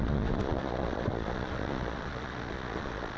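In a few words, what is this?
wind noise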